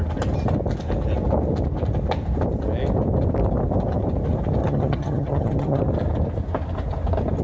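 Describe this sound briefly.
Steady rumble of a moving ferry mixed with wind buffeting the microphone on the open deck, with no horn or whistle sounding.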